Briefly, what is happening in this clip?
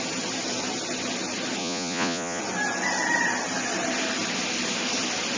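Steady background hiss.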